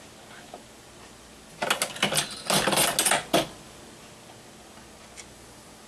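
A shotshell reloading press worked by hand: a quick run of metal clicks and clacks lasting under two seconds, a little past the middle.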